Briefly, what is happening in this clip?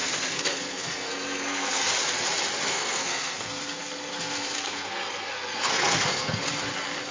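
Hoover WindTunnel XL Pet upright vacuum cleaner running steadily on carpet while sucking up scattered confetti-like debris, with irregular crackling and rattling as the pieces are pulled up into the machine.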